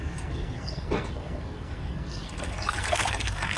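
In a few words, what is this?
water splashing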